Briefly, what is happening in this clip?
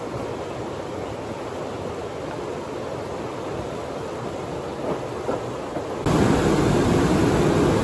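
Clear mountain river (the Radovna in Vintgar Gorge) rushing over stones.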